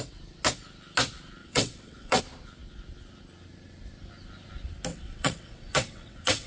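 Hammer blows, about two a second, in two runs of six with a pause of a couple of seconds between them.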